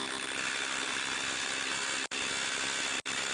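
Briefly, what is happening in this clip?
DeWalt DCF887 impact driver hammering without let-up as it drives an 8-inch by 5/8-inch galvanized lag screw into a log through a socket adapter, under heavy load. The hammering breaks off for a moment a few times.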